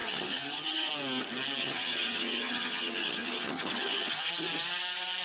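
Power drill with a 2 mm bit drilling a hole into model-railway scenery. The motor starts suddenly, runs for nearly six seconds with its pitch rising and falling as the speed varies, then stops.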